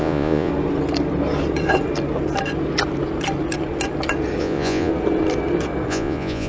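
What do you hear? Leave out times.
Chopsticks clicking and scraping against a ceramic rice bowl as food is scooped from it, in many quick irregular clicks.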